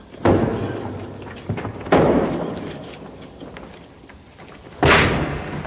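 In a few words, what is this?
heavy lid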